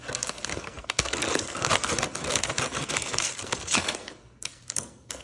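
Kitchen scissors cutting open a crinkly plastic bake-in bag, with the plastic film crackling as it is held and cut. The noise drops away briefly near the end.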